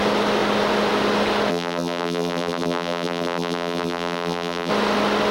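Steady electrical hum with an even fan-like hiss from the powered-up HP 5245L Nixie frequency counter. The hum is one held low tone with fainter higher tones above it, and it does not change.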